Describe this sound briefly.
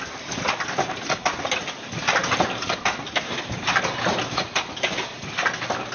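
Outside earloop machine with turnover unit on an automatic face-mask production line, running: a continuous dense clatter of rapid clicks and clacks from its moving mechanisms.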